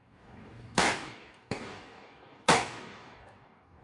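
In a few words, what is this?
gunshots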